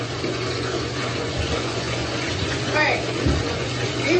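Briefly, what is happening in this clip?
Bathtub tap running steadily into the tub, a constant rush of water as the bath fills.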